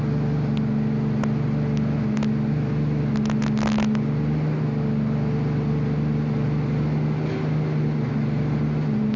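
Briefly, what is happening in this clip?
Turbocharged drift car engine held at a steady high rev on a chassis dynamometer, its driven wheels spinning the rollers, with scattered sharp crackles over the steady drone.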